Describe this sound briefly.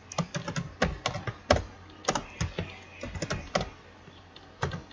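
Typing on a computer keyboard.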